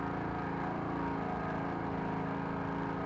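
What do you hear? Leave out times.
Engine of a homemade all-terrain vehicle on large balloon tyres, heard from inside its fabric-covered cab, running steadily at an even pitch while driving over rough grass.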